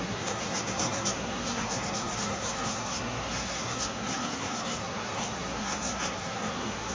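Cotton swab rubbed in short back-and-forth strokes on a photographic print, working oil paint into small areas. It gives soft, scratchy strokes in uneven runs over a steady low room hum.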